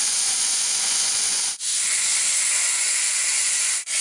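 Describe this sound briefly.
MIG welder laying beads on steel frame rails.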